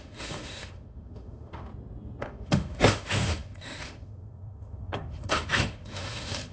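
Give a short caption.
Hammer blows driving a flat pry bar under the front skirt of a wooden dresser to knock it loose.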